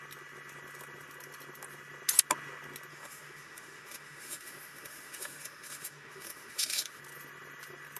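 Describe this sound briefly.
Sped-up workshop handling sounds: scattered sharp clicks and clinks of aluminium aircraft parts, Clecos and hand tools being picked up and set down, over a steady hum.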